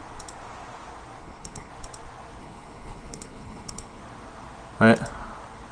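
Six mouse-button clicks in pairs about half a second apart, each a quick double click of press and release, pressing the clear and arrow keys on a TI-84 calculator emulator to clear its lists.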